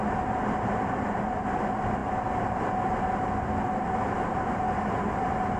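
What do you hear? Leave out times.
Sapporo Municipal Subway 9000 series rubber-tyred train with Hitachi IGBT VVVF traction equipment running at a steady speed through the tunnel: an even, loud rumble with a steady whine that holds one pitch.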